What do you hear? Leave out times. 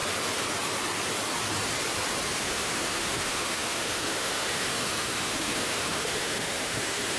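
Waterfall rushing steadily as water gushes down rocky cascades, an even roar of water with no break.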